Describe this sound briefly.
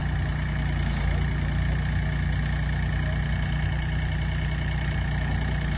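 Wacker Neuson EZ38 mini excavator's diesel engine running steadily while the machine digs, with a few sharp knocks as the bucket works in the ground.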